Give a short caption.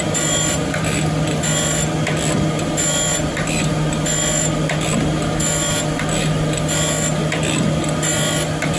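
Jones & Shipman surface grinder running.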